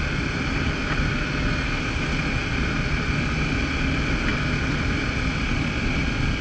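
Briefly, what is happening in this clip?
ATV engine running steadily under way on a dirt trail, heard from the rider's seat.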